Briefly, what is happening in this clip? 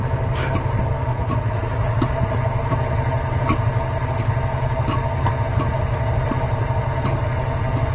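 Homemade single-piston oil pump on a mini lathe running steadily, giving a constant mechanical hum with faint, scattered ticks.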